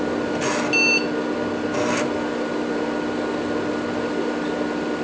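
IBM PC XT booting: one short beep from the PC speaker about half a second in, the sign that the power-on self-test passed. It comes between two brief rasping drive seeks, over the steady hum of the machine's fan and spinning hard drive.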